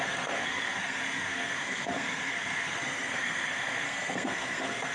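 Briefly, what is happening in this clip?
Pot of trida pasta steaming in a couscoussier over boiling water.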